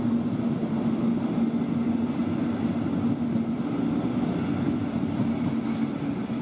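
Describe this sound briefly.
Metronom double-deck electric regional train running through the station.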